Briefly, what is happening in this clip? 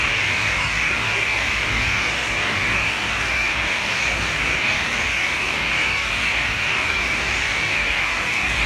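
Steady, even hiss with no other sound: the room's background noise as picked up by the recording device.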